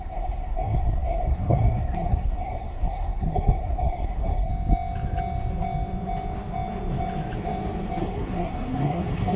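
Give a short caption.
Railway level-crossing bell ringing in a steady, even rhythm as a Nishitetsu 8000 series electric train approaches.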